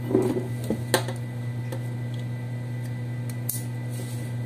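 Plastic coil-on-plug ignition coils and their wiring harness being handled on a wooden tabletop: a few light clicks and knocks, and a brief crinkle of bubble wrap near the end, over a steady low hum.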